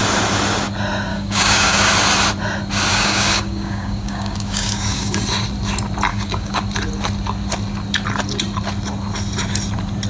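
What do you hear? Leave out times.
A person eating instant noodles.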